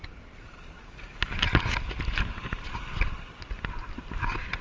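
Handling noise from a waterproof action camera's housing: irregular knocks and scrapes as it is gripped and brought down to the sand, from about one and a half seconds in until near the end, over a steady wash of wind and shoreline water.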